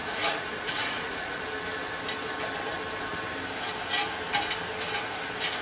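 Scattered sharp metal clinks and scrapes as a piece of steel is worked into burning coke in a brake drum forge with pliers. Underneath is a steady whirring hum.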